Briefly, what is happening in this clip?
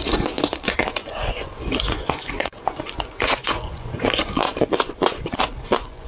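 Crunching bites and chewing of crispy battered fried chicken.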